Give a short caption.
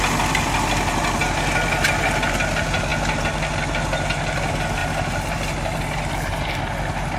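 Tractor engine running under load close by as it pulls a plough through the soil.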